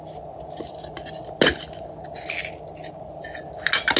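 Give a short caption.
Small plastic toy cases being handled and opened, with sparse sharp clicks and crackles as sprinkles and beads drop onto slime in a glass bowl, over a faint steady hum.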